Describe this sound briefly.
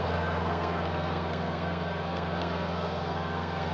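Old Deutz tractor's diesel engine running steadily at an even speed, heard up close from on the tractor.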